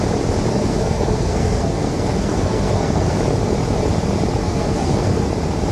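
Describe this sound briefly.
Cessna 172's piston engine and propeller running steadily, heard from inside the cockpit as a loud, even drone with no change in pitch.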